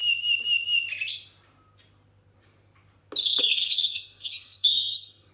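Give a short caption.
A bird-sound wall clock playing its recorded bird songs one after another.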